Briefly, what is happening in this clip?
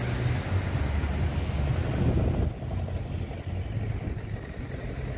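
Tractor engines running as a line of tractors drives past one after another, with a few sharp knocks along the way.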